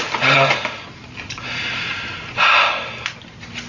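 A man breathing heavily while eating: a short voiced sigh about half a second in, then a loud breath out about two and a half seconds in. A few light clicks between them.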